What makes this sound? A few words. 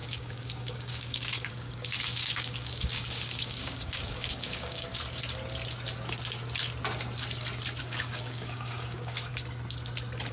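garden hose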